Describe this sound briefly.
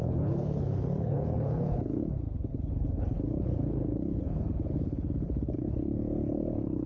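Motocross dirt bike engines revving up and down continuously, their pitch rising and falling as the riders work the throttle and shift.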